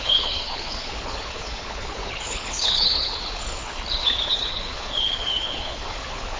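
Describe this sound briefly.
Birds chirping in short, scattered calls over a steady background hiss.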